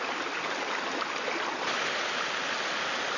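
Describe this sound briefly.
Shallow rocky stream rushing and splashing over stones in a steady, even wash.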